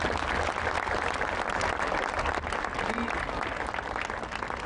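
Crowd applause, many hands clapping, dense at first and thinning out over the last couple of seconds.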